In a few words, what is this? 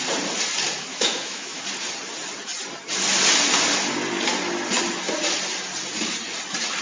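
packaging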